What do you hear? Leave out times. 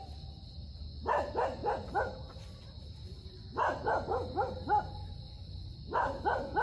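Red junglefowl rooster crowing.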